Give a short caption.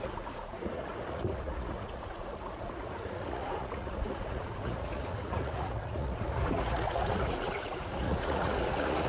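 Water splashing and lapping around a small dinghy being taken out from the beach, with a low rumble of wind on the microphone.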